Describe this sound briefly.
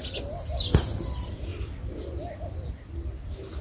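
Small birds in a tree chirping faintly, with short high calls repeated throughout.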